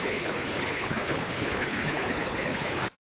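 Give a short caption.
Steady rush of fast-flowing water, loud and unchanging, cutting in and out abruptly.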